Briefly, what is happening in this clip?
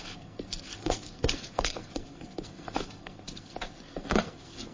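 Irregular footsteps with scattered knocks and clicks as objects are handled and moved about.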